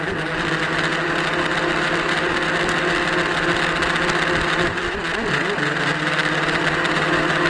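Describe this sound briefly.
Motor of a radio-controlled model powerboat running steadily at speed, heard close up from a camera on board.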